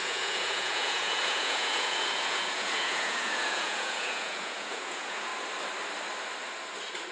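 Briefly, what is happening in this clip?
JR West KiHa 189 series diesel multiple unit running past along the platform: diesel engine noise and wheels on the rails.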